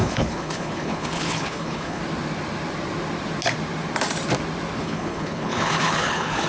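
Handling a household steam iron and fabric on a table: a sharp clack at the start as the iron is set down or knocked on the hard surface, a few lighter clicks, and fabric rustling near the end, over a faint steady hum.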